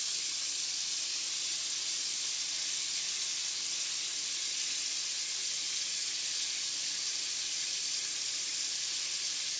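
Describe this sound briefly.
Chunks of beef chuck searing in hot fat in an enameled cast-iron Dutch oven on an induction hob, with a steady sizzle as they brown.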